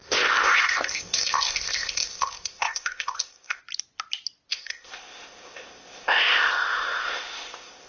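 Liquid splashing, then a run of separate drips, then a second splash that fades away.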